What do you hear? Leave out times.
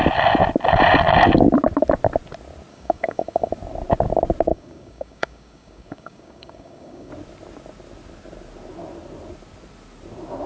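Underwater sound heard through an action camera's sealed waterproof case.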